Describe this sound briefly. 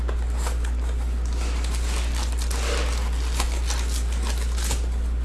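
Plastic shrink wrap on a trading-card box being slit and torn off, with crinkling of the wrapper and the handling of the cardboard box and foil packs.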